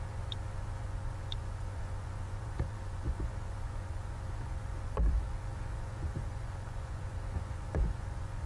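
Three dull knocks on a computer desk from keyboard and mouse use, over a steady low electrical hum; the loudest knock comes about five seconds in.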